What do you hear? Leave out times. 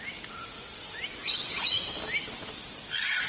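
Wild birds chirping and calling: short, high calls repeated over and over, some in quick runs of several notes.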